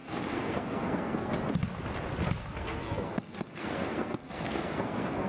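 Aerial firework shells bursting overhead, about seven sharp bangs at irregular intervals over a constant background rumble.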